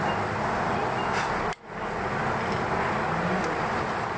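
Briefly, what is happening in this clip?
Steady, loud rushing outdoor noise.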